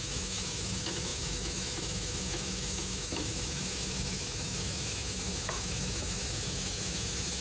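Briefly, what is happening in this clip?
Chicken breasts sizzling in a ridged grill pan, a steady hiss of frying.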